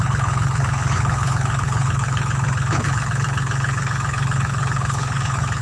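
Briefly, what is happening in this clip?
Compact farm tractor's engine running steadily as it pulls a trailer, gradually fading as it drives away.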